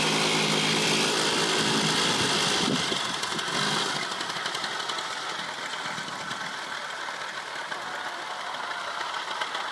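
Small go-kart engine running as the kart drives away, its sound fading steadily into the distance. A brief click about two and a half seconds in.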